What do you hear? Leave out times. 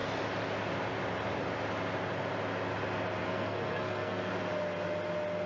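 Hitachi KMC 520 BTV high-reach demolition excavator running steadily, its diesel engine humming under a steady hydraulic whine, while its demolition attachment crunches concrete at the top of the building and debris knocks and clatters down.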